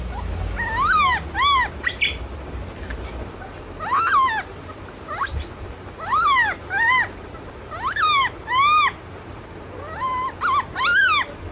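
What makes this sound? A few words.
animal calls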